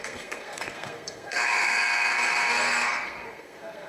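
Arena scoreboard buzzer sounding one steady, harsh blast of nearly two seconds, starting about one and a half seconds in and fading out: the horn that ends a timeout.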